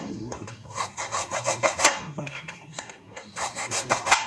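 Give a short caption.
Three-square (triangular) file scraping back and forth across the steel blade of a cockfighting gaff, cutting a groove into it. The strokes come quick and even, in three runs with short pauses between.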